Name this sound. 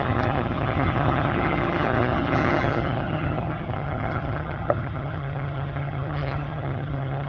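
truck engine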